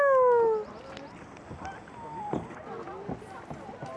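A high, drawn-out vocal exclamation that falls steadily in pitch and lasts just under a second, followed by quieter scattered voice sounds and light knocks.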